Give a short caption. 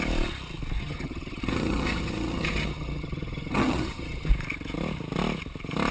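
Dirt bike engine revving up and down in repeated bursts while riding a rough woods trail, with clattering from the bike over the ground. A single sharp knock.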